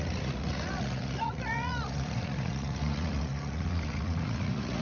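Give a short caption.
Several small-car demolition derby engines running and revving together, their pitch rising and falling continuously, with crowd voices mixed in.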